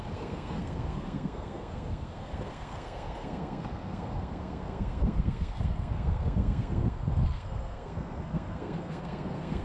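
Wind buffeting the microphone in gusts, a low rumble that swells strongest in the middle stretch.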